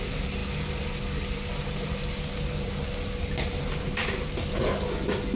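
Water spinach and basil sizzling in a pan after a little water has been added, a steady hiss. In the second half a spatula knocks against the pan several times as stirring begins.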